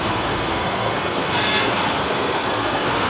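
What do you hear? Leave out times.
Steady rush of running water from a saltwater reef aquarium's circulation and filtration.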